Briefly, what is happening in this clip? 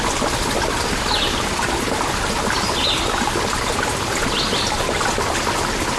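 Water trickling steadily down a rock face in a thin waterfall.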